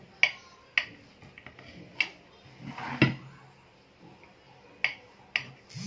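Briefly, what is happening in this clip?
Knife tapping and clicking against a metal serving tray while slicing a marbled sponge cake: a series of sharp, separate taps.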